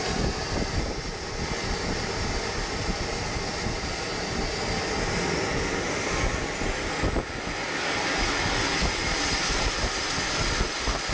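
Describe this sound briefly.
King Tech K-80 micro turbojet engine running at high power: loud jet rush with a high-pitched turbine whine.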